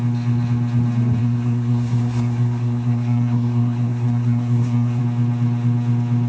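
A steady low hum with a higher overtone, unchanging throughout.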